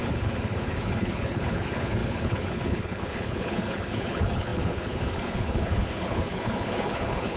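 Helicopter in flight heard from on board: loud, steady rotor and turbine noise with several constant whining tones running through it.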